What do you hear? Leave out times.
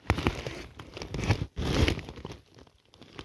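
Woven plastic sack crinkling and rustling in irregular bursts as it is handled with a catch of fish inside, broken by short pauses.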